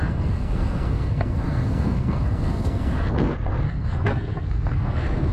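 Wind rushing over the microphone of a camera riding on a mountain bike at racing speed downhill, a loud steady low rumble. Two short high tones sound right at the start.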